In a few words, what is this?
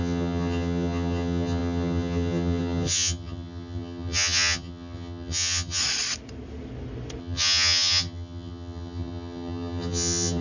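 compressed air can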